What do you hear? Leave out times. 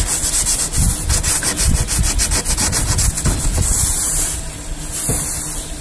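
Fingertip scratching frost on a car windshield: a dry, scratchy rasp of ice against glass, coming in patches.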